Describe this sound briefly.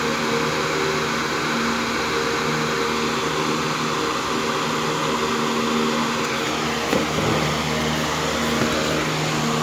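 A steady mechanical hum with hiss, holding several low tones without change.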